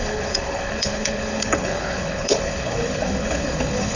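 Sharp metallic clicks and ticks of a steel hand tap and T-handle tap wrench being handled and set into a drilled hole in a steel block, two louder clicks about a second and a half apart, over a faint steady hum.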